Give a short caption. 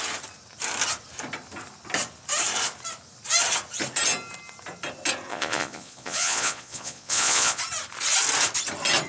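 Flatbed trailer strap winches being cranked tight with a winch bar, to tension the straps over a load of steel coils: repeated ratcheting clicks from the winch pawls, in short irregular bursts.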